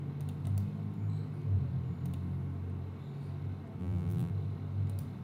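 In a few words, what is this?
computer mouse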